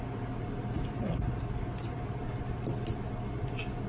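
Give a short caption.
Metal fork mashing ripe banana in a ceramic bowl.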